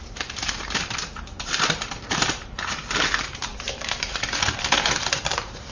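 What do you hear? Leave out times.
Rustling and crinkling of a paper flour bag, with many quick light clicks and taps, as flour is scooped and poured.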